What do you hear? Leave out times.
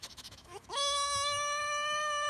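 Red fox calling: a few short calls.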